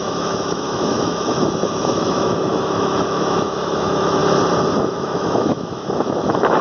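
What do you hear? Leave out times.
A two-wheeler's engine running steadily at riding speed, mixed with the rush of wind and road noise as it moves along.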